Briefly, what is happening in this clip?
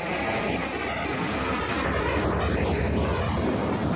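Union Pacific freight train's cars rolling past: a steady rumble and clatter of wheels on the rails.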